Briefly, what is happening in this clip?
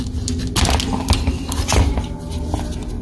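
Plastic injector connectors and clips on a port-injection fuel rail being handled and unclipped: scattered small clicks and rattles.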